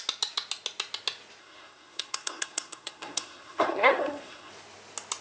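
Cavalier King Charles Spaniel puppy's claws clicking rapidly on a hardwood parquet floor as it scampers, in two short runs, then a single short bark about three and a half seconds in.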